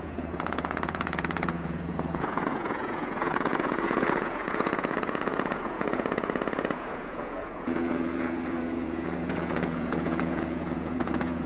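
Four rapid bursts of automatic gunfire in the first half, over a steady helicopter engine and rotor hum. The hum carries on alone, with a steady whine added, in the second half.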